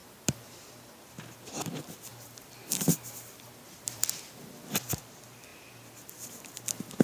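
Scattered clicks, taps and short rustles from someone handling things close to the microphone, over a faint steady low hum.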